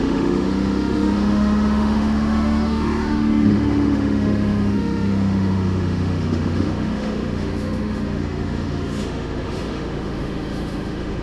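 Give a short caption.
Yamaha XT1200Z Super Ténéré's parallel-twin engine running under way.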